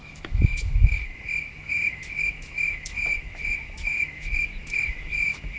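A cricket chirping steadily, about two even, high chirps a second. A few low thumps, most likely wind or handling on the microphone, come about half a second in.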